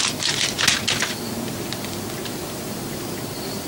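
Typewriter keys struck in a quick, uneven run of several clicks over the first second or so, then stopping.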